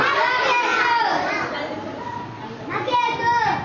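Several children's voices speaking and calling out loudly, with a lull in the middle and a fresh burst of voices about three seconds in.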